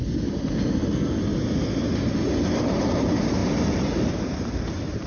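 Ocean surf: a wave rushes in, its wash swelling to a peak about three seconds in and then fading.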